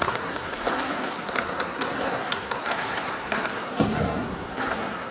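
Ice hockey play in an arena: sharp taps and clacks of sticks and puck and the scrape of skates over a murmur of spectators' voices, with a heavier thud about three and a half seconds in.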